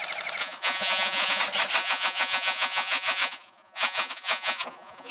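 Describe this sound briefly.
P90-style airsoft gun firing on full auto.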